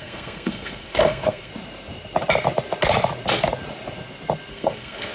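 A string of irregular clicks and knocks from hands handling parts and the camera beside a stripped motorcycle. The loudest come a little after one second and around two and a half seconds in.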